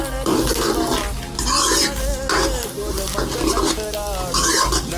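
Steel ladle stirring and scraping a spiced potato samosa filling around a metal kadai, in repeated swishes with sharp clinks of the ladle on the pan about half a second and two and a half seconds in.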